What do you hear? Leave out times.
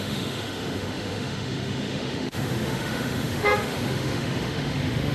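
Busy motorbike and scooter street traffic, with engines running and horns beeping now and then.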